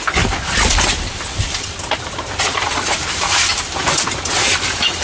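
Camping gear being handled and shifted: irregular rustling and knocks, with a heavier thump about half a second in.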